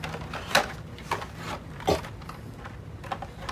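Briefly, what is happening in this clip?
A few scattered light clicks and taps of blister-packed Hot Wheels and Matchbox toy cars being handled and set down one after another on the track.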